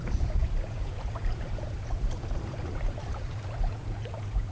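Swift, shallow river water running over rocks around a wading angler, with low irregular rumbling on the microphone.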